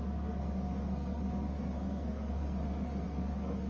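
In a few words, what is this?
rumble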